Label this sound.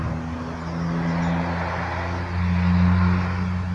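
vehicle engine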